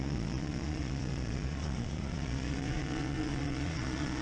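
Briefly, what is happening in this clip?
Britten V1000's V-twin racing engine running hard on track. Its pitch climbs through the revs and drops sharply at gear changes or off the throttle several times, heard from a camera mounted low by the front wheel.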